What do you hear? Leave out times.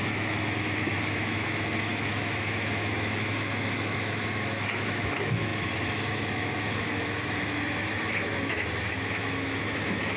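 Heavy diesel machinery running steadily: crawler bulldozer and loaded logging truck engines.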